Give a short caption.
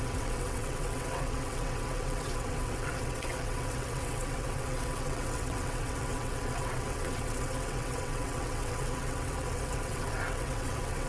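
Kitchen range hood fan running with a steady hum, over onions frying in a pan and a few faint spatula scrapes as they are stirred.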